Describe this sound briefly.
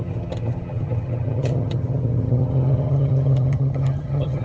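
A car engine of about 600 to 700 horsepower, driven through a T-56 six-speed manual, heard from inside the cabin.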